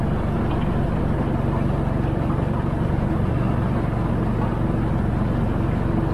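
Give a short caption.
Motorboat engine running steadily at a constant speed, a low even hum with the wash of the hull through the water.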